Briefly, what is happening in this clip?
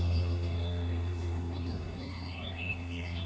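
Background nature track: many birds chirping over a low, steady droning tone, the whole fading out steadily and ending in silence.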